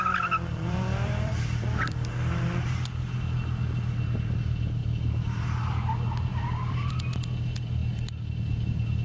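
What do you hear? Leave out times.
A car's tyres squeal repeatedly as it is driven hard around tight corners, with the engine revving up and down.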